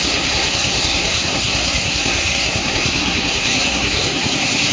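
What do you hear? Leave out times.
Engine-driven sawmill saw running steadily as waru wood planks are fed through it: a continuous dense mechanical drone with a fast, even pulsing that holds the same level throughout.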